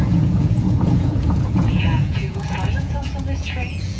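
Low, steady rumble of a moving passenger train heard from inside the carriage, with faint voices underneath.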